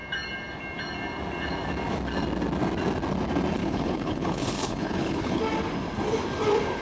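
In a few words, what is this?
freight train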